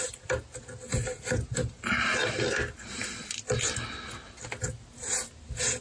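Plastic coupling nut of a braided water supply hose being threaded by hand onto a chrome T-valve: faint, irregular clicks with rubbing and scraping of plastic on metal.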